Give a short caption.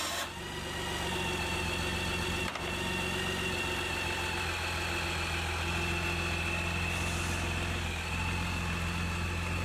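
BMW K1600B's inline-six engine idling steadily.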